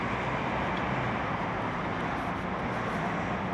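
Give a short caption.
Steady outdoor street noise: an even, unbroken traffic-like hiss and rumble.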